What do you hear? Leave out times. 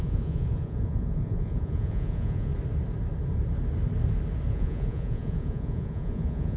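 Steady low rumble of a car driving slowly, heard from inside the cabin.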